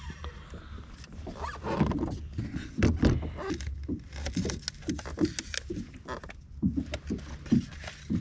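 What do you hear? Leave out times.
Irregular knocks, clicks and scrapes of fishing gear and bait being handled in a plastic kayak, including a knife cutting a bait fish in a foil tray, over a steady low rumble.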